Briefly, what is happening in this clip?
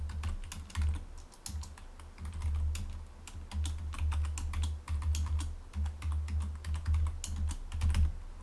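Typing on a computer keyboard.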